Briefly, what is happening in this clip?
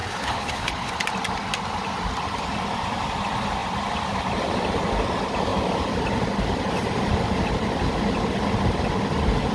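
Steady rain and a car's engine running, heard from inside the car's cabin.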